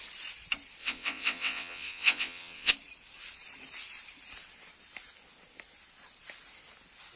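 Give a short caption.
A quick run of sharp metal clinks and knocks.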